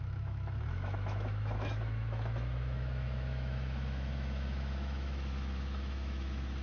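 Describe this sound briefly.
Case 580K backhoe loader's diesel engine running steadily while the loader pushes snow.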